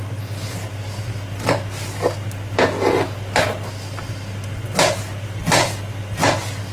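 Kitchen knife cutting through mango flesh and knocking on a plastic cutting board: about eight sharp, irregular knocks, spaced roughly half a second to a second apart. A low steady hum sits underneath.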